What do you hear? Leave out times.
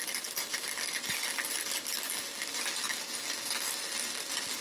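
Gasless flux-core wire arc from a YesWelder YWM-200 welder, crackling steadily as it lays a bead along a butt joint in thin-wall galvanized steel tubing. The gun oscillates in and out of the weld pool to avoid burning through.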